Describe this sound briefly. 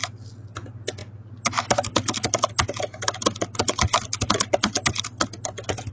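Computer keyboard typing: quick runs of keystrokes as a sentence is typed.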